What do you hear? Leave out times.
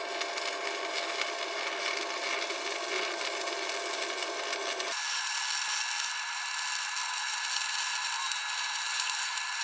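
Keygree Flux-155 inverter stick-welding arc crackling and sizzling steadily as a 3 mm electrode burns at about 100 A, a stable arc with no sticking.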